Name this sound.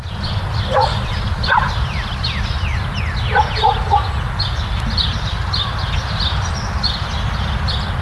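birds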